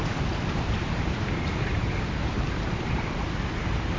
berlin, am schildhorn: havelufer - the city, the country & me: alongside havel river
water pushes small ice sheets against the "ice edge" of a frozen cove of the havel river and strong wind blows small pieces of ice over the ice of the cove
the city, the country & me: march 24, 2013